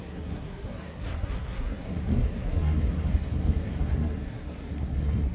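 Deep, noisy rumble of an off-road 4x4 driving over rough ground, growing louder about one and a half seconds in.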